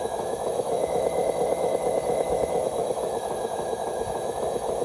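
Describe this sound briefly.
Radio-controlled truck running over rough dirt.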